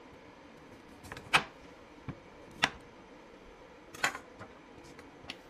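Kitchen knife cutting through a raw carrot on a plastic cutting board: three sharp knocks as the blade goes through and hits the board, each about a second and a half apart, with a few fainter ticks between.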